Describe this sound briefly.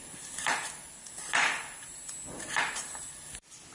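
Cleaver chopping pumpkin on a wooden cutting board.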